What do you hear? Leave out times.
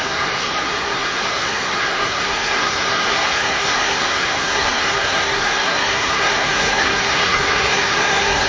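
Electric motor and propeller of a Tek Sumo flying wing in flight, picked up by its onboard camera.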